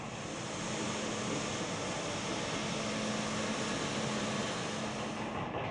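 Floor scrubbing machine running on a tiled floor: a steady motor hum over a rumbling, hissing wash of brush and water noise.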